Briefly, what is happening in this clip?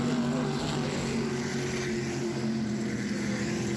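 A pack of vintage-class dirt-track race cars running at speed, several engines heard at once, their pitches wavering as the cars pass.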